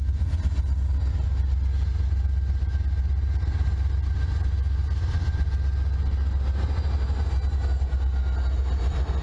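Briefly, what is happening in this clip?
Approaching diesel freight train led by a GE C40-9W locomotive, heard over a steady low rumble.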